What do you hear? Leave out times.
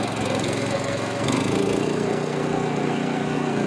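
Power tiller engine running under load as the machine pulls through flooded paddy mud.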